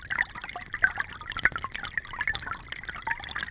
Indian Camp Creek, Foristell, Missouri, USA - Indian Camp Creek Hydrophone
A northern water snake curiously watched me make this hydrophone recording in Indian Camp Creek.